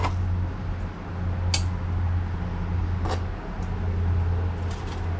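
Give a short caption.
Metal kitchen tongs clicking and tapping against a cutting board and plate as chicken pieces are picked up and set down. About five sharp clicks.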